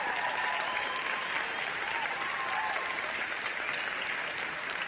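Audience applauding, many hands clapping at once, with a few voices calling out over it; the applause eases off slightly toward the end.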